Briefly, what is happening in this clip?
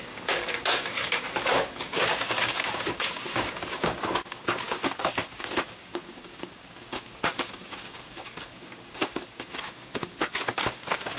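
Cardboard toy box and its plastic packaging being handled and opened by hand: irregular clicks, scrapes and crackling.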